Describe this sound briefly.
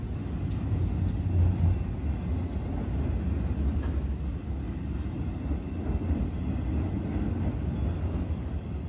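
CSX autorack freight train rolling past at close range: a steady low rumble of steel wheels on the rails, with faint clicks as the wheels cross rail joints.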